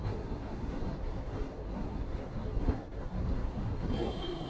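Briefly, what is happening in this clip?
Wind buffeting the microphone over the running engine and tyre noise of a Yamaha Aerox 155 scooter at highway speed.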